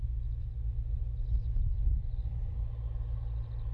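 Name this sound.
wind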